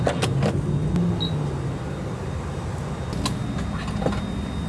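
A car being refuelled at a petrol pump: a steady low rumble with sharp metallic clicks from the fuel nozzle, a quick cluster of them in the first second and a couple more later.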